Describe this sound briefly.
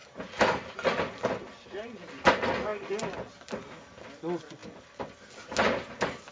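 Wrestling match in a ring.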